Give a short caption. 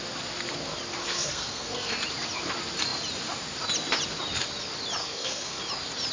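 Pigs grunting and squealing in short, irregular calls over a steady high insect drone.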